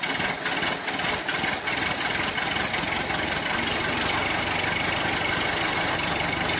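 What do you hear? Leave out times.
Old car engine running with a rough, rapid clatter.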